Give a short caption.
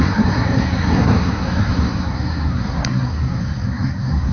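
Outdoor ambience.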